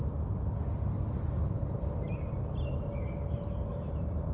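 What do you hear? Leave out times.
Birds calling in short scattered chirps and trills over a steady low outdoor rumble.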